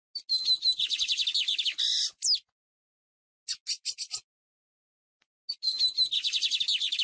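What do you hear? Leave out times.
Lined seedeater (Sporophila lineola) singing.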